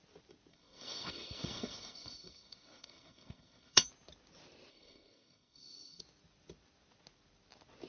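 Steel parts and hand tools being handled while working at a tight circlip on a lathe drawbar's thrust-bearing unit: scuffing and light clicks, and one sharp metallic clink with a short ring about halfway through.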